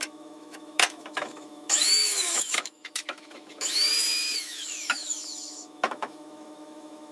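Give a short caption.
Cordless drill driving screws into pine 2x4 bracing in two short runs, the motor pitch sweeping up and down as each screw goes in. Scattered knocks of lumber being set and shifted on the wooden blocks come before and after.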